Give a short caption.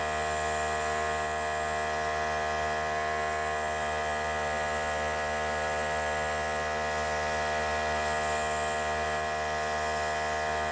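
A small electric motor humming steadily.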